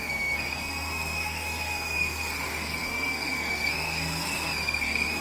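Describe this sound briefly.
MJX T-10 coaxial RC helicopter in flight: a steady high whine from its electric motors and spinning rotors, the pitch wavering slightly as the throttle changes.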